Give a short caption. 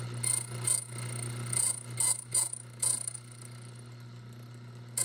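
HPC Code-A-Key 1200 key machine clicking and ratcheting over its steady hum as its carriage and depth settings are indexed for the key's cuts.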